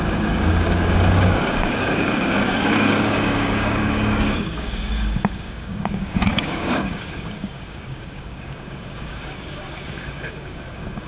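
Jet ski engine running at idle with a steady low hum, which fades away about halfway through. A few sharp knocks come around the middle, followed by a quieter wash of water and wind.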